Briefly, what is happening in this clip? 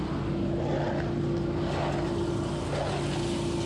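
20 hp Billy Goat truck-loader leaf vacuum running steadily at full power, its engine and fan sucking dry leaves through the wide suction hose, with a constant rush of air and leaves over the engine's hum.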